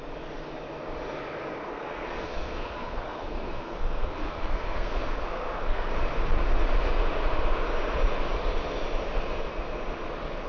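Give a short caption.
Jet engines of an Airbus A320-family airliner running on the runway: a steady, noisy roar that dips briefly.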